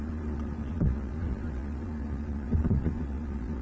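Steady low electrical hum, with two dull thumps, one about a second in and one near three seconds in.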